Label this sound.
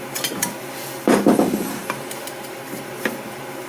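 plastic tool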